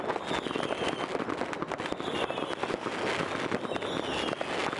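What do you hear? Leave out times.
Citywide New Year's fireworks: a dense, continuous din of many rockets and firecrackers going off at once, crackling with sharper single bangs throughout.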